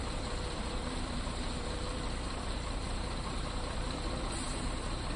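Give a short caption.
Diesel engine of a SANY crawler excavator running steadily under hydraulic load, its note rising and easing as it digs.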